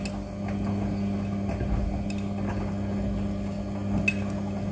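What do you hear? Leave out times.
Midea front-loading washing machine in its wash cycle: the motor hums steadily as the drum tumbles wet clothes, with occasional light ticks.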